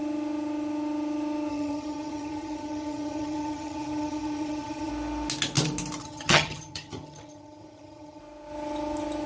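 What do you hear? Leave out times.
Hydraulic press's pump motor humming steadily as the ram moves.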